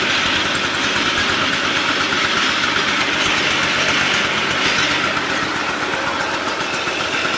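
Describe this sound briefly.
Homemade saw driven by a scooter engine, running steadily with a high ringing whine from the blade.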